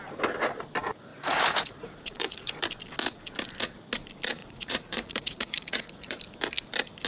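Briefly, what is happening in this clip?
Small plastic construction pieces and letter tiles being set down and shifted on a wooden parquet floor: a long, irregular series of faint, sharp clicks and clacks.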